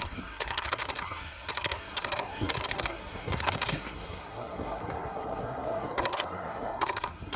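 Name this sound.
jet aircraft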